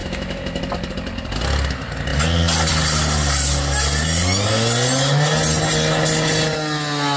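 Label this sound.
rotary saw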